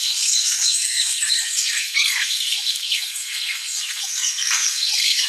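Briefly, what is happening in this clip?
Yellow-faced parrot calling.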